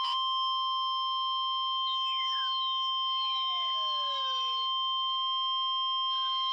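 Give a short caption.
NOAA Weather Radio warning alarm tone, a steady single 1050 Hz tone, sounding through a Midland HH-54 handheld weather radio's speaker during the weekly test.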